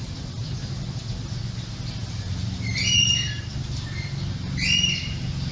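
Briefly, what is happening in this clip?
A rooster and a dog scuffling.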